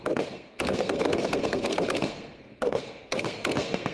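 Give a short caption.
Close-range rifle fire in a firefight.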